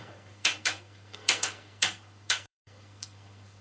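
Front-panel switches of a Tektronix 7603 oscilloscope being clicked, about six sharp clicks over two seconds as the display mode is changed.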